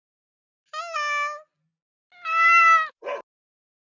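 A cat meowing twice: two drawn-out calls about a second apart, the second louder, followed by a short rough sound.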